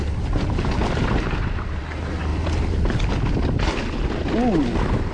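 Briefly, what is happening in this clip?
Mountain bike riding down a rough, rocky trail: a steady rumble and rattle of tyres and bike over the ground, with wind buffeting the microphone. Sharp knocks come as the bike lands hits and drops.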